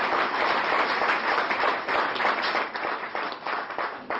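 An audience applauding, the clapping thinning out near the end.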